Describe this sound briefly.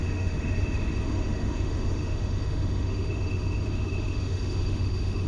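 An Amtrak passenger train and a Norfolk Southern freight train passing each other on a sharp curve: a steady rumble of diesel locomotives and rolling wheels, with thin, steady high-pitched wheel squeal from the curve.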